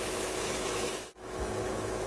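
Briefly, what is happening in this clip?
Steady hiss with a low hum from the stove as chebab pancakes cook on a nonstick griddle pan.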